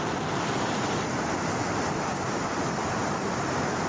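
Small waterfall rushing steadily over rock ledges into a pool.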